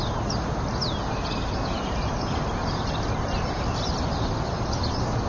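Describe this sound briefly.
Steady background noise with many short, faint high chirps scattered through it.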